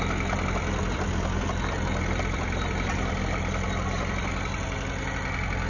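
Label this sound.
bulldozer engine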